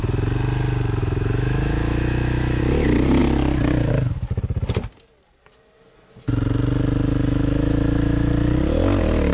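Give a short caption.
Enduro dirt bike engine revving up and down repeatedly.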